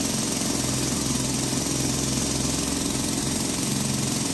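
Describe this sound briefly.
Pneumatic airleg (jackleg) rock drill running with a loud, steady mechanical clatter.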